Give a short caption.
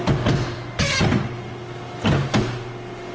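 Guillotine paper cutter running with a steady machine hum.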